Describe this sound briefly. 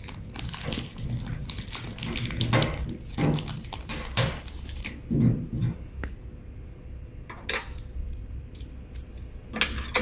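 Coins clinking in the hand and being fed into a coffee vending machine's mechanical coin acceptor, rattling through it. There are many scattered clinks.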